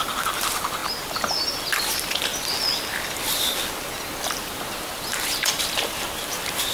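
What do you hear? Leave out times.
Toothbrush scrubbing teeth, with a few faint bird chirps.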